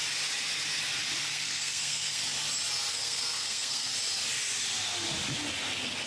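Angle grinder with an abrasive disc running and grinding on the metal tubing of a motorcycle frame loop: a steady, high-pitched grinding hiss over the motor's hum, with a couple of knocks near the end.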